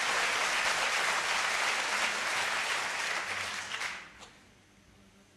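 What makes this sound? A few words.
applause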